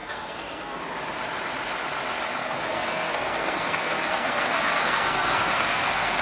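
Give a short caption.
Articulated lorries driving past on a wet road.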